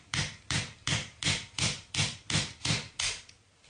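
Repeated sharp knocks with a hand tool on a Holley four-barrel carburetor, about ten strikes at nearly three a second, each with a short ring. They stop shortly before the end. The knocking is meant to free a part that is stuck.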